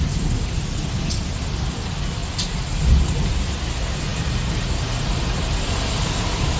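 Steady rain with a low rumble of thunder that swells about two and a half seconds in. Near the end a rushing hiss grows louder.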